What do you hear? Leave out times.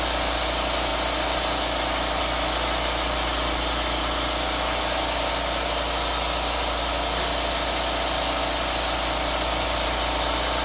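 Drum-shaped stainless steel odour-removal blower with a fan grille, an ADS Sangkmi spraying unit, running with a steady whir and hum.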